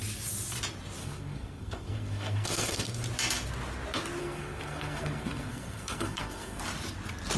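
A cloth rubbing and wiping over a laptop keyboard, making rustling swishes, with a few sharp clicks from the keys and the laptop being handled.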